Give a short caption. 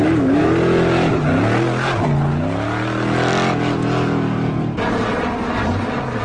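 Off-road race truck engines revving hard, the pitch rising and falling over and over.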